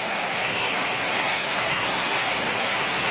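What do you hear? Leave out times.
Heavy rain pouring down in a steady, even rush.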